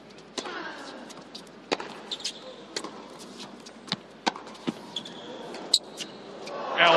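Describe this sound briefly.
Tennis rally.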